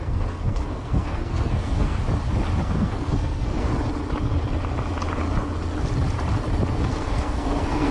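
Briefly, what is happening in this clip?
Wind rushing over the microphone of a mountain bike rider's camera on a fast trail descent, with a constant low rumble and scattered short rattles and clicks from the bike rolling over rough ground.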